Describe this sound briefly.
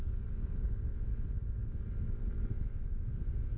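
Yamaha NMAX scooter under way: its single-cylinder engine runs steadily beneath a heavy, constant wind rumble from riding speed.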